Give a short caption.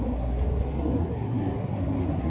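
Dennis Enviro500 MMC double-decker bus engine running, heard from on board.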